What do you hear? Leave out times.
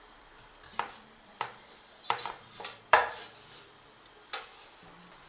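Metal serving tray and glass baking dish knocking and clattering as the dish is turned over onto the tray: about a dozen sharp clanks.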